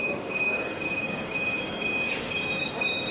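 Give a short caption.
Aircraft factory floor machinery noise.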